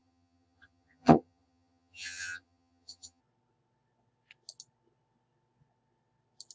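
Computer mouse clicks: several faint double clicks, each a quick press-and-release pair, with one louder sharp knock about a second in and a brief rustle just after two seconds.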